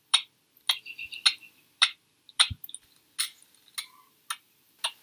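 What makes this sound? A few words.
clicking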